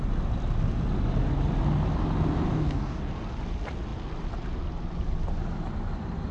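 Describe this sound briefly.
A car being driven along a road.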